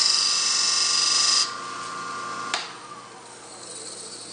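Wood lathe running while a point tool takes a light cut on the spinning wooden spigot, a loud hissing cut that stops after about a second and a half. The motor's whine runs on; a click comes near the middle, and then its pitch falls steadily as the lathe winds down.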